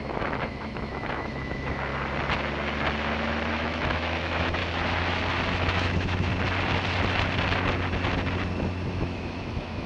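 Motorcycle engine running at a steady pitch while riding, with wind rushing over the microphone. The wind noise grows stronger from about two seconds in and eases again near the end.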